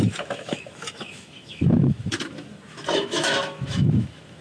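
Three short dull thumps about two seconds apart, with light clinking and rustling between them, as steel utensils are handled and set down.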